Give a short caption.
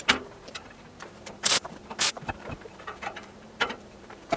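MIG tack welding on a steel-and-rebar truss beam.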